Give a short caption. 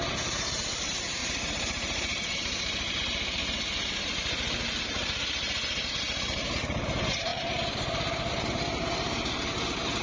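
Homemade circular saw bench running, its large blade ripping lengthwise through a mahogany log with a steady mechanical running sound.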